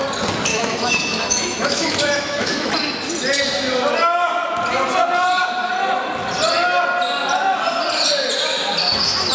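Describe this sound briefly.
Indoor basketball game: players and spectators shouting, their voices echoing in a large gym, with the ball bouncing on the court during play.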